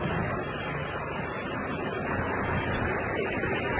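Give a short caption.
Rainwater flooding a street, flowing across the road in a steady wash of noise.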